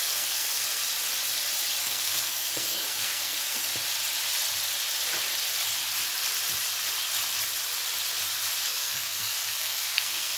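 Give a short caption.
Chicken thigh pieces with onion, ginger and garlic frying in sunflower oil in a pan: a steady sizzle, with a few faint clicks as a spatula stirs them.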